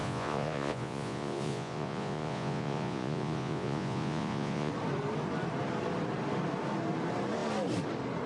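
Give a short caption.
A field of sprint cars racing on a dirt oval, their V8 engines running hard without a break. Cars pass close by several times, each pass a brief loud surge over the steady noise of the pack.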